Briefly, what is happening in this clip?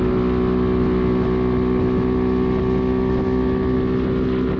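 2018 Can-Am Renegade XMR 1000R's V-twin engine running through an SLG Sniper Series slip-on exhaust.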